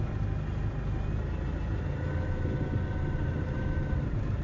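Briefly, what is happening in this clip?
Snowplow vehicle's engine running steadily with a low rumble, with a higher whine that rises and falls in pitch several times.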